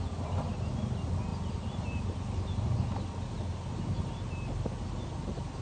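A large flock of waterbirds calling: many short, faint high chirps scattered throughout, over a steady low rumble.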